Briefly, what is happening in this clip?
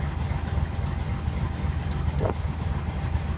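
General Electric U23B diesel-electric locomotive, its turbocharged V12 FDL diesel running steadily, a deep even rumble with a faint steady high whine over it and occasional sharp ticks.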